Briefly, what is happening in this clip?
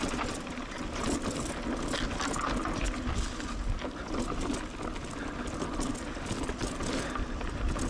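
Mountain bike rolling downhill over a rough, dry dirt trail: tyres crunching on loose soil and the bike rattling, with many short clicks and knocks from the bumps over a steady rumble.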